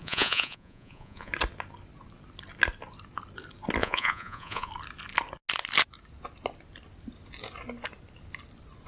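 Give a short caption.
ASMR eating sounds recorded close to the microphone: hard candy from a large sprinkle-covered lollipop being bitten and crunched, with chewing and wet mouth sounds.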